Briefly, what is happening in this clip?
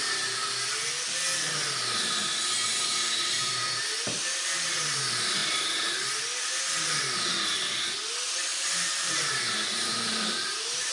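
Electric angle grinder cutting into the side of a large fan motor's casing, its whine dipping in pitch and recovering again and again as the disc is pressed in and eased off.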